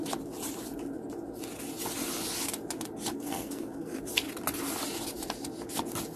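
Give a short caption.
Paper pages of a handmade junk journal being flipped through by hand: continuous rustling and flapping of paper, with a couple of sharp page snaps, over a steady low hum.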